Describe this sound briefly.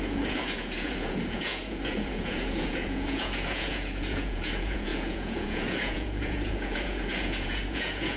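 Small crawler excavator digging in wet clay: its diesel engine running steadily, with frequent metallic clanks and knocks as the bucket works.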